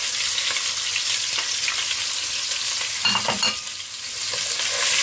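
Sliced onions sizzling as they hit hot oil in a pot. About three seconds in, a metal spoon clinks against the pot a few times, and the sizzle grows louder near the end.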